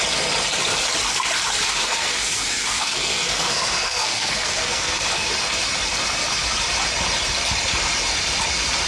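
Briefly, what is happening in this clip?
Bathroom sink tap running steadily, water splashing into the basin.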